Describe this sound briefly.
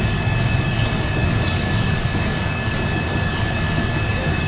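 Inside a moving city bus: the steady low rumble of the engine and tyres on the road, with two faint, thin, steady high tones running throughout and a few light rattles.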